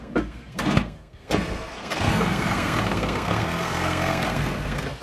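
A few short knocks, then a Makita corded reciprocating saw (sawzall) starts about two seconds in and runs steadily, cutting into a cabin wall for about three seconds before stopping near the end.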